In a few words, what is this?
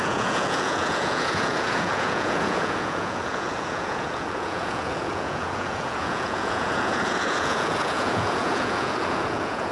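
ocean waves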